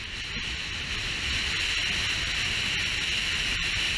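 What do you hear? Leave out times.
Wind buffeting the camera microphone and skis hissing over groomed snow during a fast downhill run.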